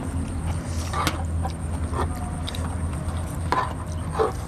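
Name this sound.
slurping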